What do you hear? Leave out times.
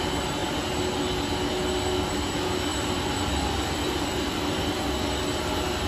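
PVC board production line machinery running steadily: a constant industrial hum and rush of motors and fans, with a few steady held tones over it.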